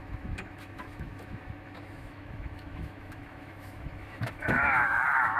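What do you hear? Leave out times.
A steady low hum runs throughout.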